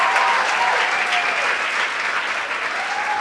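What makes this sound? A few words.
audience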